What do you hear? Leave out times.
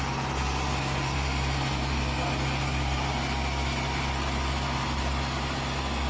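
Caterpillar CS10 GC single-drum road roller's diesel engine running steadily as the machine drives along, a constant low hum.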